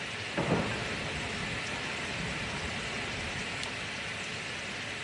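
Steady heavy rain with a sharp crack of thunder about half a second in, trailing off into low rumbling.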